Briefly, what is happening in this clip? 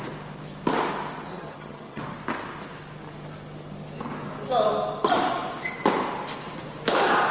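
A padel rally.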